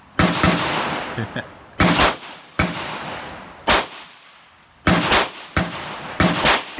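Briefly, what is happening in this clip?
Semi-automatic pistol gunfire: about a dozen sharp shots at uneven intervals, some in quick pairs, each trailing a short echo.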